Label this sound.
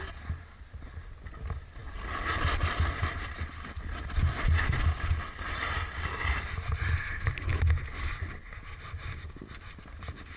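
snow sliding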